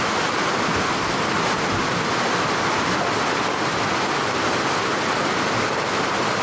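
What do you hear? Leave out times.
Water of a large sculpted fountain cascading into its basin.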